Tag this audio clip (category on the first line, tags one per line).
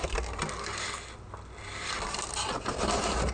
Sound effects > Objects / House appliances
Blue-brand
Blue-Snowball
box
close
foley
open
pizza
pizza-box